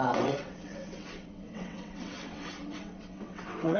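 A voice at the very start, then a few seconds of quiet room tone with a faint steady hum. A loud burst of voice comes right at the end.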